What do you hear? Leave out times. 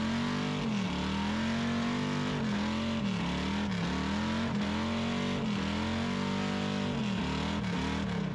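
Lifted Toyota 4Runner's engine revved again and again.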